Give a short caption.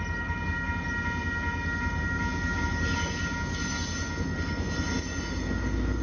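Level crossing bells ringing steadily as a KiwiRail DL-class diesel-electric locomotive hauls a container freight train through the crossing.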